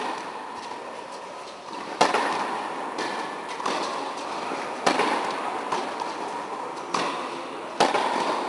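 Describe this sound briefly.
Tennis rally on an indoor hard court.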